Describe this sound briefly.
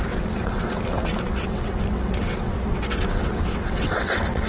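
Crimping pliers squeezing a blue insulated crimp connector onto a wire: faint handling sounds with a few short clicks.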